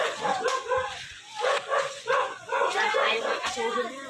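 A dog barking repeatedly, mixed with people's voices.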